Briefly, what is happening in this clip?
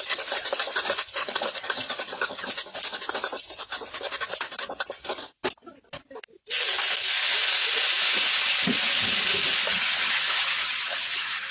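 Spatula scraping and stirring onion, garlic and ginger in a hot nonstick wok, many small scratchy strokes over a light sizzle.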